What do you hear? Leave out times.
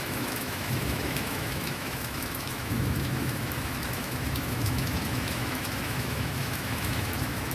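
Steady heavy rain pouring down.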